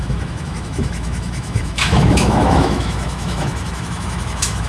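Marker scratching and rubbing across sketchbook paper in quick hatching strokes, louder about two seconds in, over the steady low rumble of a moving subway car.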